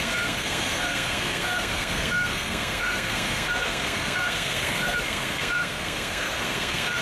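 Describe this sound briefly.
Steady distant jet engine noise of a taxiing Boeing 737-400 with airport ambience.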